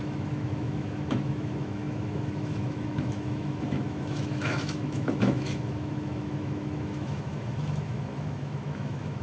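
Soft rustles and a few light clicks as bok choy leaves are pushed down into a steel pot of boiling soup. Under them runs a steady low hum, with a faint tone that drops out about three-quarters of the way in.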